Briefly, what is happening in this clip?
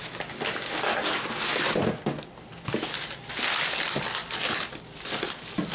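Crumpled brown kraft packing paper rustling and crinkling as it is pulled out of a cardboard shipping box and unwrapped from the contents.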